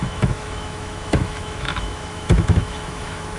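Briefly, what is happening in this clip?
A few scattered clicks and soft knocks from a computer keyboard and mouse, over a steady background hum with a faint high tone.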